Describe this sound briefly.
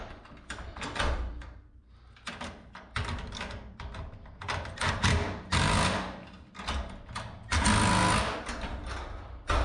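Cordless impact driver running in short hammering bursts, driving fasteners into a garage door's steel track bracket, mixed with knocks and clanks of the metal track and bracket being handled.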